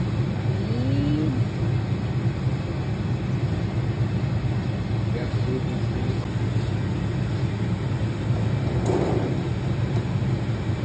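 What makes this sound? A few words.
rumble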